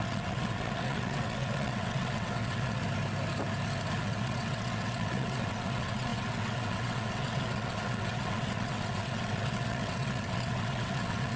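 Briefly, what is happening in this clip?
Pratt & Whitney R-1830 Twin Wasp radial aero engine from a B-24 Liberator running steadily on a ground test stand, its propeller turning.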